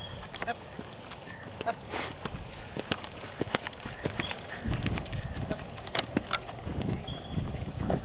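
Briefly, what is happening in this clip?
A horse cantering on arena sand, its hoofbeats thudding stride after stride, with a short high squeak repeating at a steady rhythm.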